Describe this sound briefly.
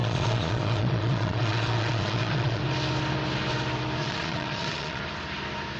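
Loaded coal hopper cars rolling over a steel girder bridge with rapid wheel clicks, under the steady drone of the train's rear diesel locomotive as it passes.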